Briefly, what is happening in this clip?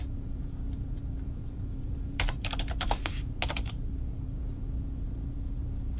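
Typing on a computer keyboard: five runs of quick keystrokes with short pauses between them, over a steady low hum.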